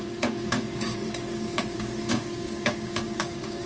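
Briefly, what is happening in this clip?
Metal slotted spatula scraping and knocking against a non-stick frying pan with irregular clicks, stirring tomato, galangal and ginger as they fry in a little oil with a light sizzle. A kitchen range hood fan hums steadily underneath.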